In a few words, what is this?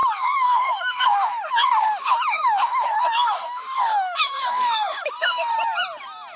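puppies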